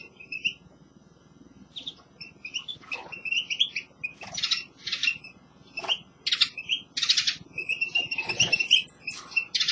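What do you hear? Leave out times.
Small caged finches twittering.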